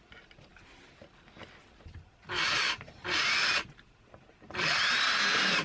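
Power drill running in three short bursts, the last about a second long, driving screws to fasten a metal bracket to a bed frame.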